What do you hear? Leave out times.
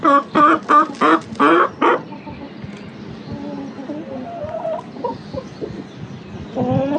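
Chickens clucking and cackling.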